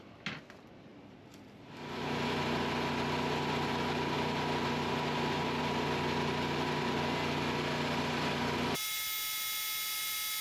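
Metal lathe turning down an axle spindle bushing. After a couple of light clicks it starts about one and a half seconds in and runs steadily with a hum and a hiss. About three-quarters of the way through the sound changes abruptly to a higher-pitched steady whine as the cut goes on.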